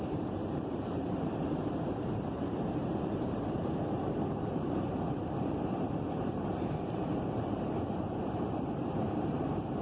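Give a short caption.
Airliner cabin noise heard from a passenger seat: a steady, even rumble of engines and airflow with no breaks.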